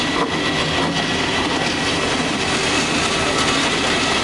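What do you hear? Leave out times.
Diesel locomotives running steadily as the consist rolls slowly along the siding, a continuous engine drone with wheel-on-rail noise.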